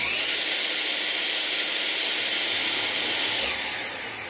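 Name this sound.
miter saw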